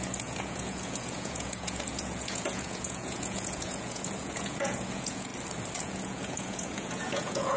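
Egg frying in hot oil in a metal pan: a steady sizzle with scattered crackling pops, and one sharper crack about four and a half seconds in.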